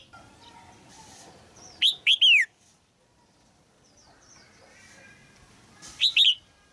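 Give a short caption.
Red-whiskered bulbul calling.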